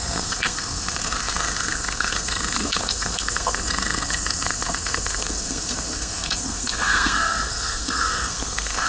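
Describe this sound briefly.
Two people chewing grilled squid, with a few sharp clicks of lip-smacking and chewing over a steady high hiss.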